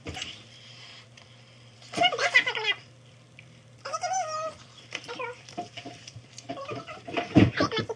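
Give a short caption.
Indistinct children's voices in short spells, some high and wavering, with small clicks of hands pulling apart Play-Doh between them. A steady low hum runs underneath.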